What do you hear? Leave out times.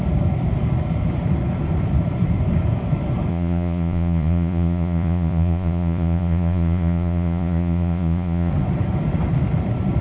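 Steady low rumble of a Boeing 777-200's engines and rushing air, heard from inside the cabin beside the wing on final approach with the flaps extended.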